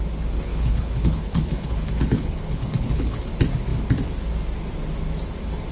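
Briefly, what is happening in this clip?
Typing on a computer keyboard.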